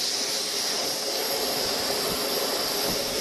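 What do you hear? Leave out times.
Gas torch flame hissing steadily as it heats a seized bolt in a Ford flathead V8 engine block.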